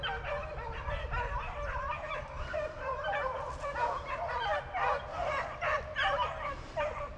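A pack of beagles baying, many voices overlapping in a continuous chorus, as the hounds run a swamp rabbit's trail.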